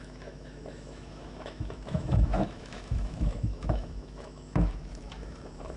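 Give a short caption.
Close-miked eating sounds: lempeng flatbread being chewed, with mouth smacks and scattered clicks of the bread being torn and dipped in sambal.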